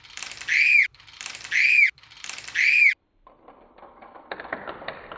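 Three identical high squeaky calls, each about a second long, arching up and then down in pitch and cut off sharply. After them come light clicks and clatter as plastic pieces are set on a balance-tree toy.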